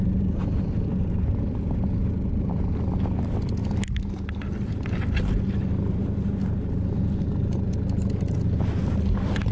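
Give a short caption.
Boat's outboard motor running steadily as the boat cruises on the lake, a constant low drone, with a few short knocks scattered through it.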